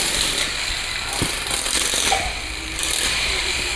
Shífēn St, Pingxi District, New Taipei City - Through the town's streets